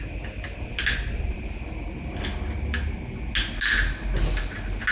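Scissors snipping open a small descaler sachet over a glass jar: a handful of separate sharp clicks and snips, the loudest a little before four seconds in.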